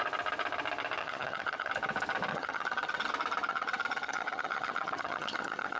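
Homemade pop-pop (putt-putt) steam boat engine running, heated by a candle, with a fast, steady putt-putting.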